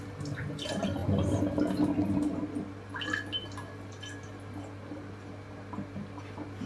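Water splashing through boiled chanterelles in a plastic colander as they are rinsed and stirred by hand. After about two and a half seconds it eases to a thin trickle and drips draining from the colander into the steel sink.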